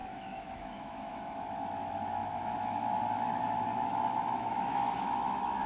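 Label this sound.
vehicle engine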